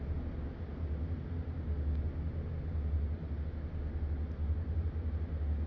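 Steady low rumble with an even hiss over it: the constant background noise of an indoor pool hall.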